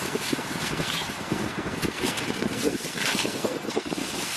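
Thin plastic carry-out bag rustling and crinkling close to the microphone while foam takeout boxes are handled inside it, with irregular light crackles and knocks.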